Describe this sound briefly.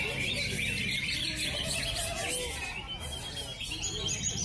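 Cucak hijau (green leafbirds) singing in contest cages, several at once: a dense, unbroken run of fast, overlapping chirps and whistled phrases.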